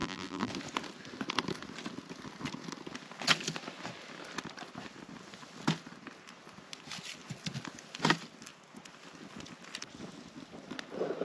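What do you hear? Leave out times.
Freshly lit campfire of birch bark and dry twigs crackling as the kindling catches, with irregular sharp pops and a few louder snaps.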